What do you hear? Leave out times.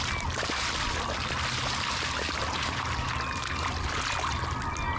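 A salmon thrashing in shallow water as a hand grabs at it, with repeated splashes and sloshing throughout.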